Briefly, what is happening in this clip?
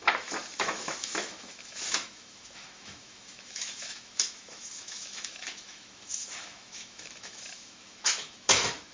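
Paper being trimmed and handled on a sliding paper trimmer: irregular rustles of printed transfer sheets and the cutting head sliding along its rail, with clicks and taps between.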